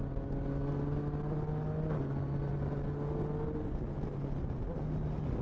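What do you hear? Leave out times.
Yamaha Tracer 900 GT's inline three-cylinder engine pulling away from low speed, its note rising through several quick upshifts.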